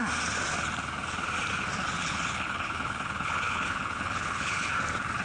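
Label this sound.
cow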